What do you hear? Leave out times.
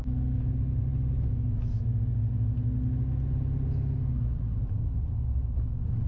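Steady low rumble of engine and road noise inside a moving GMC vehicle's cabin while it drives.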